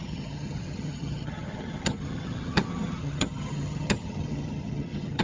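Hammer striking steel under the SUV's sill, five sharp ringing blows from about one and a half seconds in, roughly one every two-thirds of a second with a short pause before the last, over a steady low rumble. The blows are knocking at the rusted side-step mounts.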